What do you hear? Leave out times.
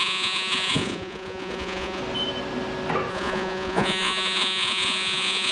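Haas TM-2 CNC vertical mill working through a simulated tool change.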